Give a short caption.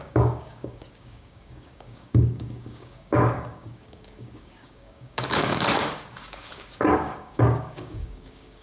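A deck of oracle cards being shuffled by hand.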